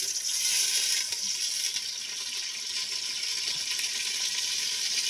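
Steady sizzling of spiced food cooking in an aluminium pot over a wood fire.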